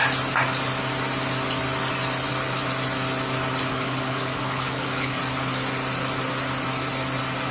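Marinated fish pieces deep-frying in a kadai of hot oil: a steady sizzle and bubbling over a constant low hum, with two sharp clinks about half a second and half a second in.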